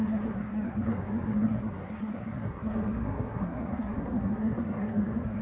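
A car's steady engine hum and road noise while driving.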